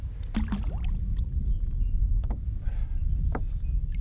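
Steady low wind rumble on the microphone, with a few short knocks and a small splash as a largemouth bass is released into the water beside the boat.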